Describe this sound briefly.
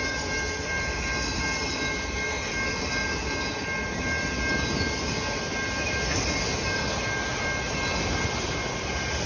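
CN autorack freight cars rolling past, a steady rumble and clatter of steel wheels on the rails. Over it the grade-crossing warning bell rings as a steady high tone.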